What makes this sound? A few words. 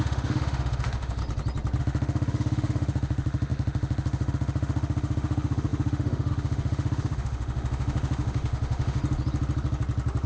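motorcycle engine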